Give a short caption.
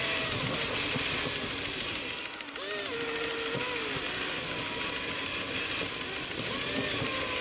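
Steady hiss of car tyres on a wet road, heard from inside the moving car, with wavering high squeaks over it.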